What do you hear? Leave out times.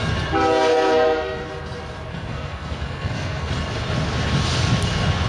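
Diesel freight locomotive's air horn sounding five blasts for a grade crossing, the fourth the longest and loudest.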